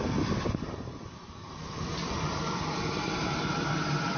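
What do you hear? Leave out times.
Steam locomotive, the GWR 14xx class 0-4-2 tank engine No. 1450, hissing steam loudly and steadily.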